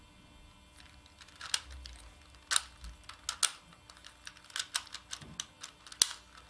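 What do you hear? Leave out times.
Plastic Megaminx puzzle being turned by hand.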